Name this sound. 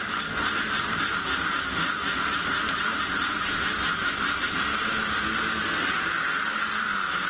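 dirt bike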